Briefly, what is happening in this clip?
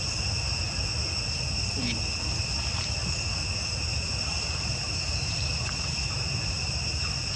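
Steady chorus of insects: a continuous high-pitched shrill at two pitches, over a steady low rumble.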